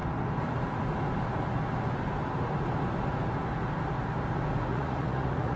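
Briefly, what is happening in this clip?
Steady road and engine noise inside a Ford Mustang's cabin cruising at highway speed, an even low rumble with no changes.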